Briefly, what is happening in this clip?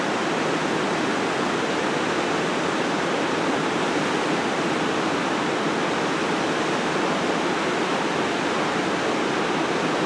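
Whitewater rapids of the Niagara River rushing, a loud, steady, unchanging noise of churning water.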